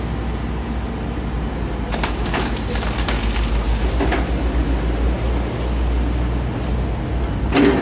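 Komatsu PC78US excavator's diesel engine running steadily as the arm works, with a series of sharp cracks of tree branches snapping, the loudest about seven and a half seconds in.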